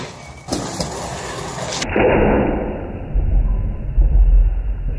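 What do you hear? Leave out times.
Skateboard on concrete.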